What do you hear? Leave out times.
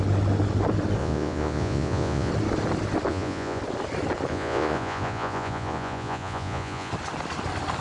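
Diesel engine running with a steady, rapid chug.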